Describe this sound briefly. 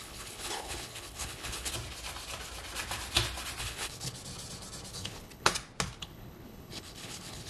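Wet sanding of a metal lighter body with fine 1000/2000-grit sandpaper on a flat backing.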